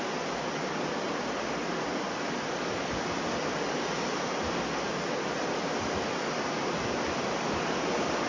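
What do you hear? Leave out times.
Ocean surf breaking on a beach: a steady, even wash of waves with no single wave standing out.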